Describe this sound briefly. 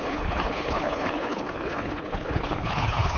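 Yeti SB6 mountain bike riding fast down a dirt singletrack: a steady rush of wind over the microphone mixed with tyre noise on the dirt.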